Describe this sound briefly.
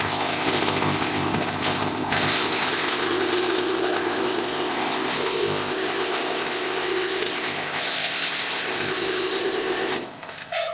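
Demolition derby car engines revving hard, their pitch rising and falling as the cars push against each other with wheels spinning.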